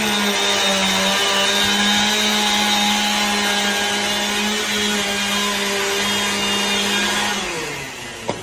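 Handheld power saw running steadily as it cuts into an OSB wall panel, its motor winding down about seven and a half seconds in, followed by a faint knock.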